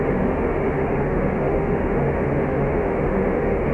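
Steady background noise, even and unchanging, with no distinct sounds standing out.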